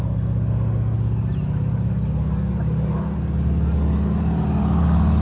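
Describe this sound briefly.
BAC 167 Strikemaster jet passing overhead.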